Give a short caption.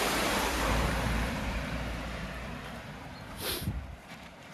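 A large delivery van driving past.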